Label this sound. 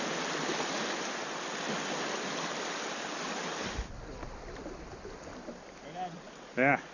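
stream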